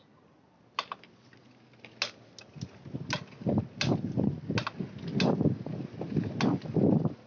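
Mountain bike rolling down a dirt path, its tyres running over the ground in swells of rolling noise that grow louder as the ride goes on. Irregular sharp clicks and rattles come from the bike going over bumps, starting about a second in.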